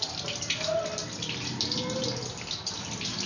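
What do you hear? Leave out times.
Urad dal vadas deep-frying in hot oil in a kadai: a steady sizzle with crackles and spits throughout.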